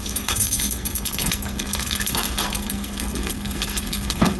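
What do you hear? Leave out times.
Crinkling, scraping rustles and clicks of a puppy's plastic cone collar rubbing against a gloved hand and bedding as the puppy is petted and licks.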